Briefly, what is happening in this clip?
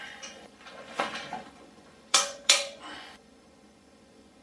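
Torque wrench clicking as it reaches 26 ft-lb on each rear-sprocket bolt in turn.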